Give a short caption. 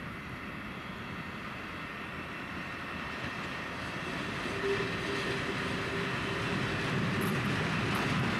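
Czech 'Brejlovec' diesel locomotive running light, its engine and wheels growing steadily louder as it approaches and draws level.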